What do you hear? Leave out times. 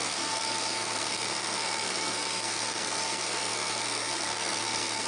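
Film projector running: a steady mechanical whir with a constant high whine over a low hum, and a few faint clicks.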